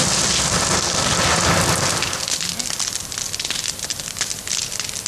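Open flames burning. The rush of a large flare-up dies away over the first two seconds, leaving scattered crackles and pops.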